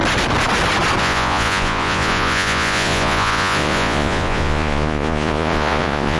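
Loud, steady wind buffeting a phone's microphone, a rumbling roar with no let-up.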